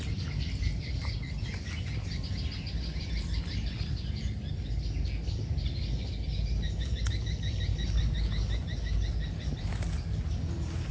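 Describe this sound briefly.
Outdoor ambience: quick trains of high chirps repeat throughout, over a steady low rumble.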